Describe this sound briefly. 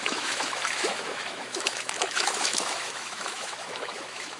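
Kayak paddle blades dipping and splashing, with water swishing along the hull as the kayak is paddled up close.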